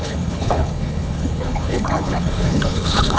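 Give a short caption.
Background voices over a steady low hum.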